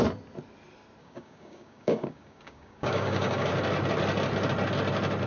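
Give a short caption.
Two sharp hammer blows on a centre punch marking a 10 mm square steel bar, the loudest sounds here, with a few lighter taps around them.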